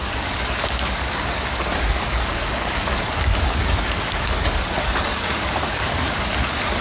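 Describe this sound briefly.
Steady rain falling, an even hiss with a few sharp ticks of drops.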